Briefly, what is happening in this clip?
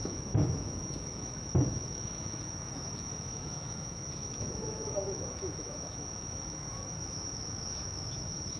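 Distant booms of large aerial firework shells (shakudama, 12-inch shells) bursting.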